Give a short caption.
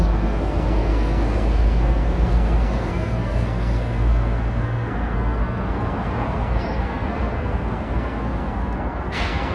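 Road traffic on a busy multi-lane city avenue.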